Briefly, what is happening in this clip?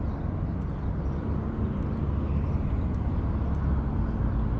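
Motor vehicle engine running close by.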